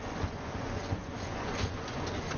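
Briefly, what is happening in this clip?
Inside a moving shuttle bus: a steady low rumble of engine and road noise, with scattered knocks and rattles from the bus body.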